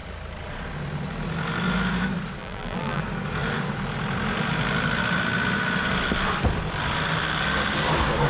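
Four-wheel drive's engine revving under load as it is driven up over an obstacle. The revs rise about one and a half seconds in, ease off briefly, then build again and stay up until near the end.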